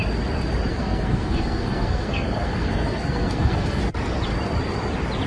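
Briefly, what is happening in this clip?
Birds chirping.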